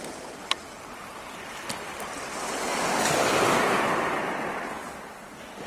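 Small sea wave washing onto a shingle beach, swelling to a peak about halfway through and fading away, over a steady background wash. A short sharp click comes about half a second in.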